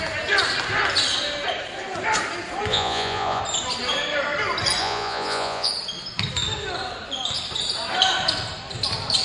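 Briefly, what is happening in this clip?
A basketball dribbled on a hardwood gym court during live play, with scattered voices of players and spectators, echoing in a large gymnasium.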